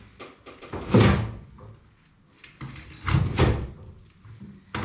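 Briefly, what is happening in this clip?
A run of knocks and clunks from a heavy wall-hung combi boiler being worked onto its mounting bracket by hand.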